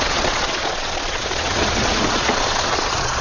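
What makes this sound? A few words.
water flow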